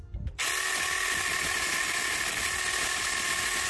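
Saker battery-powered mini chainsaw switched on about half a second in, its motor and chain running at a steady pitch as it cuts into the thin stem of a small oak sapling.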